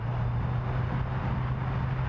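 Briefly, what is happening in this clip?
Motorcycle engine under way on a twisty road, with wind rush on the microphone.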